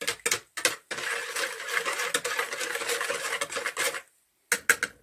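Wire whisk beating dry yeast and sugar into a little water in a plastic bowl. It starts with quick separate strokes, runs for about three seconds of fast, continuous whisking, gives a couple more strokes and stops.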